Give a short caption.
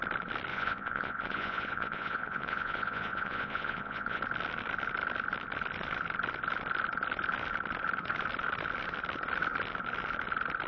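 Steady rushing noise of riding a Gazelle Paris C7 e-bike along a cycle path, with a steady high-pitched whine throughout.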